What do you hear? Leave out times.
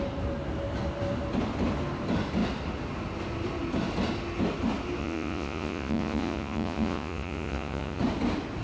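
JR West 207 series electric train accelerating out of a station. Its inverter-driven traction motors whine in tones that rise slowly and drop to a lower pitch a couple of times, over the clatter of wheels crossing rail joints.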